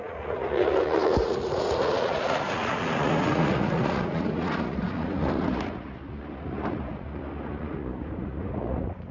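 Jet aircraft flying past low: a loud roar that swells about half a second in, its tone sweeping down and back up as it goes by, then easing off slightly.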